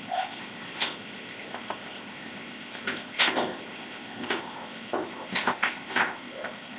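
Dishes and utensils clinking: a dozen or so scattered sharp clinks over a steady low background hum.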